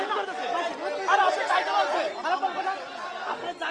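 Several people arguing at once, their voices overlapping into crowd chatter.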